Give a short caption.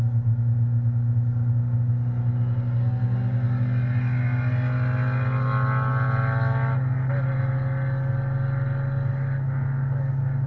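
Air-cooled four-cylinder engine of an NSU Thurner RS sports car pulling uphill at steady revs, heard from inside the cockpit.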